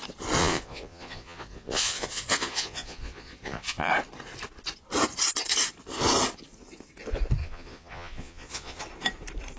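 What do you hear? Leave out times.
Close-miked mukbang eating of a bowl of noodle soup.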